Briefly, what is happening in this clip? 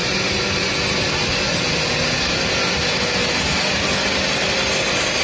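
A three-layer PE pipe extrusion line running: steady machine noise from its drives, pumps and fans, with a constant low hum.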